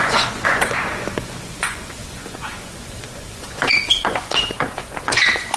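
Table tennis rally: the celluloid ball clicks sharply off bats and table in quick succession, starting about four seconds in after a near-quiet lull with a few scattered ticks.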